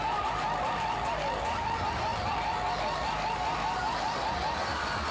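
A DJ truck's loudspeaker stack blasting a rapidly repeating warbling siren-like effect over steady low bass.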